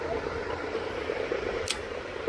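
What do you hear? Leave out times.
Steady hiss of rain falling on a pond.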